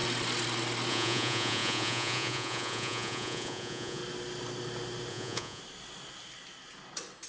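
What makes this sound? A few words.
drill press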